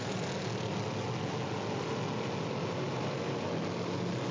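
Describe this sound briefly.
Engines of several classic-bodied dirt-track race cars running hard as a pack laps the oval. Their pitches shift and overlap in a steady din that swells as the cars come past.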